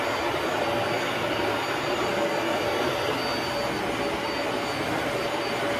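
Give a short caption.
Upright carpet shampooer running as it is pushed over shag carpet: an even motor and suction rush with a steady high whine.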